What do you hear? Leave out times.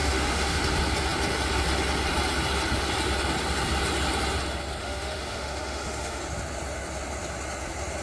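Laverda M100 AL combine harvester working in standing wheat: the engine and threshing machinery run steadily.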